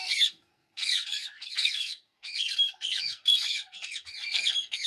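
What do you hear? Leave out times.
Indian ringneck parakeets squawking: a dense run of short, shrill, harsh calls repeated in quick succession.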